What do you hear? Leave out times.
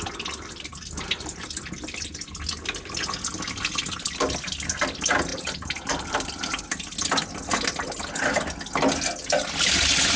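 Water dripping and trickling from a disconnected kitchen sink drain pipe into a plastic bucket.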